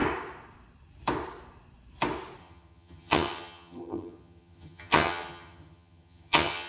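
A kitchen knife chopping through a raw sweet potato onto a cutting board: six heavy chops about a second apart, with two lighter knocks in between.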